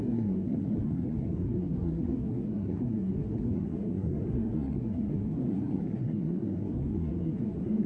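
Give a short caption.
Jet airliner at takeoff power heard from inside the cabin through the takeoff roll and climb-out: a loud, steady, low engine-and-airflow rumble that holds even throughout.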